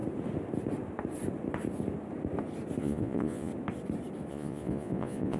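Chalk writing on a chalkboard: scratchy strokes punctuated by sharp taps as words and arrows are drawn, with the loudest tap about five seconds in.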